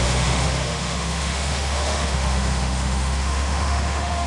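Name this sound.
bus engine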